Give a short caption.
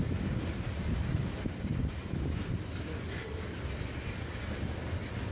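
Loaded tank cars of a CSX freight train rolling slowly past, with a steady low rumble of cars and wheels on the rail.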